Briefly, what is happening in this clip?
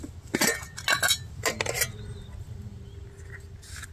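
Handling noise.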